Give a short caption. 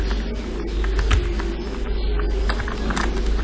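Computer keyboard keys and mouse buttons clicking irregularly as shortcuts and selections are made, over a steady low hum.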